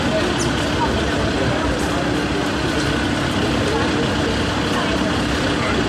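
Street ambience by a queue of people: faint, scattered murmur of voices over a steady hum.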